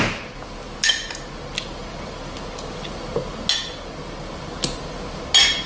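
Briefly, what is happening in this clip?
Metal spatula and spoon knocking and scraping against a steel wok as cornflour slurry is stirred into the sauce to thicken it.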